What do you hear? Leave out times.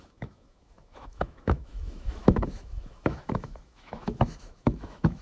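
Footsteps on the snow-dusted wooden plank deck of a suspension footbridge.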